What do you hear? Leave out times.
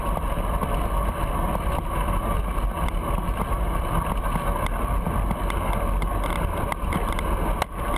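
Steady rush of wind buffeting the microphone of a camera on a moving bicycle, with road and passing-traffic rumble underneath.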